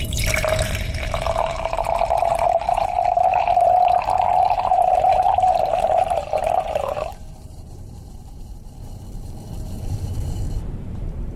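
Red wine poured from a glass bottle into a wine glass: a steady pour lasting about seven seconds that stops suddenly near two-thirds of the way through.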